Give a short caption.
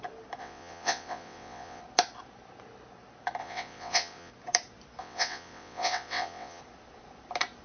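Flush cutters snipping protruding component leads off a circuit board, one lead after another: a long series of sharp clicks, irregularly spaced, sometimes two or three close together.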